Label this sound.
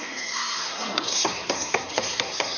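hammer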